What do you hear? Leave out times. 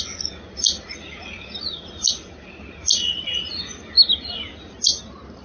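Zitting cisticola (Cisticola juncidis) calling.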